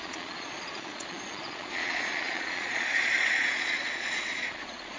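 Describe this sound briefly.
Night-time ambience.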